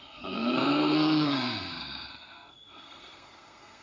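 A man's long, drawn-out groan, its pitch rising and then falling over about two seconds, like a healer's ritual vocalisation.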